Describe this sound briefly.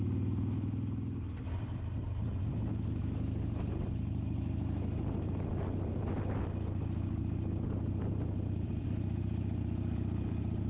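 Harley-Davidson V-twin motorcycle engine with a cheap aftermarket slip-on muffler, heard from the rider's seat, running steadily under way.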